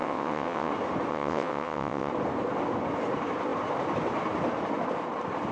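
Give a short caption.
Express passenger train running at speed, heard from inside the moving coach: a loud, steady rumble with the wheels clattering over the rail joints.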